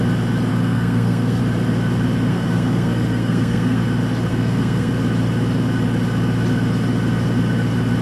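A steady low hum with a faint high whine above it, unchanging throughout, like a motor or fan running.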